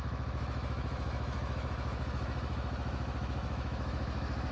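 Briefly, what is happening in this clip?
John Deere 420C crawler tractor's two-cylinder engine running steadily as the crawler is driven.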